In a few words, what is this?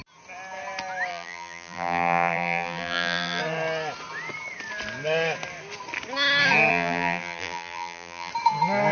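sheep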